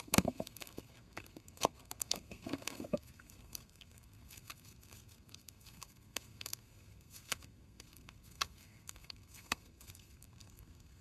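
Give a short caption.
Clay slime being kneaded and squished by hand, giving rapid sticky clicks and pops.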